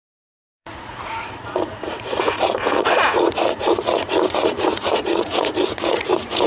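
Stone roller (batta) rubbed back and forth on a flat stone slab (sil), grinding green chillies, garlic and mustard seed into a masala paste. It is a rhythmic scraping of stone on stone at about three strokes a second, starting about half a second in.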